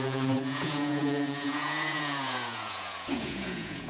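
Electric angle grinder with an abrasive disc running against a cured fiberglass patch, roughing up the surface so the filler will bond. About halfway through it is switched off and spins down, its pitch falling until it stops.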